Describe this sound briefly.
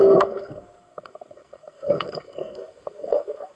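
Underwater sounds picked up through a camera housing as a spearfisher swims with a speargun: bouts of water gurgling and swishing.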